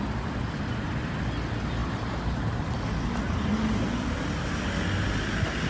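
Outdoor background noise: a steady low rumble with no distinct events.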